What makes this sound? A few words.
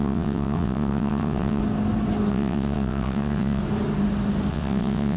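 engine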